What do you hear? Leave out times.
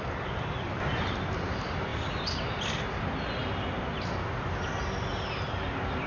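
Outdoor ambience.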